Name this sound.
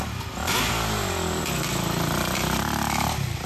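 dirt bike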